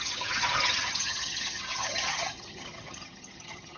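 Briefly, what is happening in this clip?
Water poured from a large glass jar into the stainless steel inner pot of an Instant Pot over ham bones, splashing and rushing as it fills the pot.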